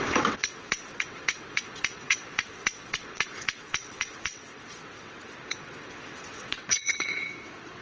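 Steel fire striker struck against flint in a quick steady run, about three to four sharp ringing clinks a second, then a pause and one louder ringing strike near the end: throwing sparks onto char cloth to catch an ember.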